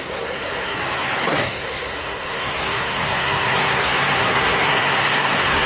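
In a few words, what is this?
rifle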